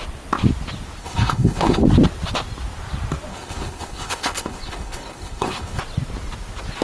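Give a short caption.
Tennis rally: sharp knocks of the ball struck by rackets and bouncing on the court, at irregular intervals, with players' footsteps on the court surface.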